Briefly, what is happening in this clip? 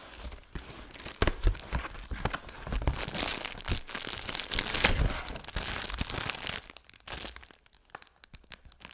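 Plastic courier mailer bag crinkling and a cardboard box of disposable face masks being torn open by hand.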